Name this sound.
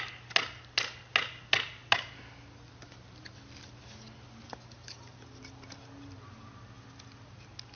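knife batoning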